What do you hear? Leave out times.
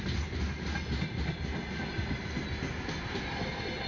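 Freight wagons (gondolas, flatcars and boxcars) rolling past close by: a continuous rumble and clatter of wheels over the rails.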